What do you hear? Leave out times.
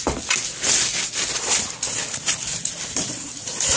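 Cardboard box and foam packing being handled: irregular rustling and scraping with scattered knocks.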